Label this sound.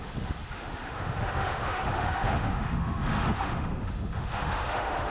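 skiing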